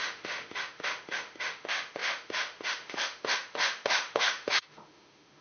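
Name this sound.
leather sanding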